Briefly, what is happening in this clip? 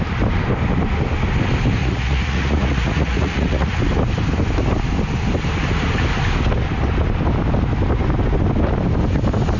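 Steady wind noise rushing over the microphone of a bike-mounted action camera moving at about 28 mph.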